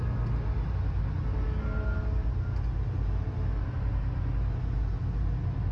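New Holland L521 combine harvester's Fiat diesel engine running steadily, heard from inside the cab.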